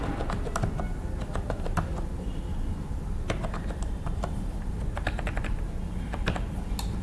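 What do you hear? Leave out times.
Computer keyboard keys clicking in quick, irregular runs as numbers are typed into a spreadsheet, over a steady low hum.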